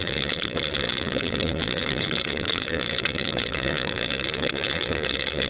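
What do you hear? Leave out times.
Steady rushing wind and rolling road noise from a camera moving along a paved lane, with frequent small clicks and rattles throughout.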